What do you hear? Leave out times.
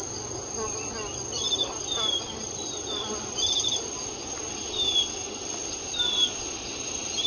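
A steady, high-pitched drone of forest insects.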